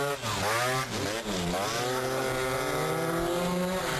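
Tuned two-stroke scooter engines revving hard as they accelerate away. The pitch climbs and drops several times, then holds high and steady, and dips near the end.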